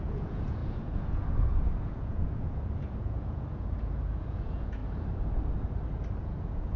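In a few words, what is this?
wind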